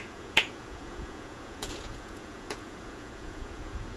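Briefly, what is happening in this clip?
About twenty sharp clicks and snaps at irregular intervals over a steady low hum.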